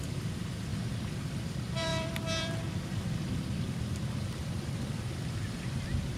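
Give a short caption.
Horn of an approaching KRL commuter electric train (ex-Japanese 205 series).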